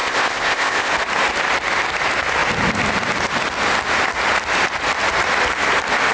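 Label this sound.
applause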